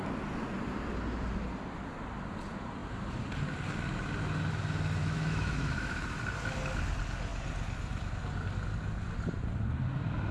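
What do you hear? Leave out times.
City street traffic.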